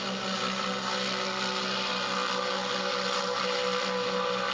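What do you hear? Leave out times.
Goodyear blimp's propeller engines running in a steady, even drone.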